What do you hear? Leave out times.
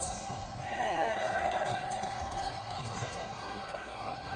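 Basketball bouncing on a hardwood gym floor and sneakers squeaking, over spectators' and players' voices echoing in a large hall.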